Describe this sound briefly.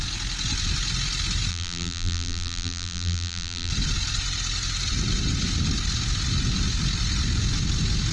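1999 Ford F-250 Super Duty's 7.3L turbo diesel V8 idling steadily.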